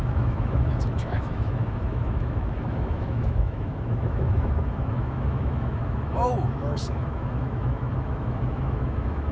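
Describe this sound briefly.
Car engine and tyre noise heard from inside the cabin.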